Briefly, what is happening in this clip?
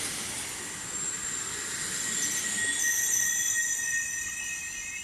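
Intercity passenger train hauled by an EP09 electric locomotive pulling into the platform, its wheels rumbling.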